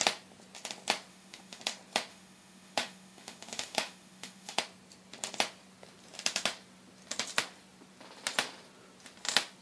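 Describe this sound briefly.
ZVS-driven high-voltage Jacob's ladder arcing.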